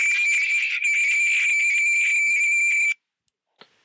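A loud, steady high-pitched squeal over the video-chat stranger's audio, cut off suddenly about three seconds in when the stranger's audio is muted.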